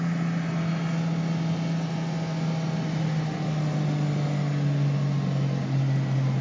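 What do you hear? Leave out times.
Volvo 242's engine heard from inside the cabin under hard driving, its pitch stepping up and down several times as the revs change.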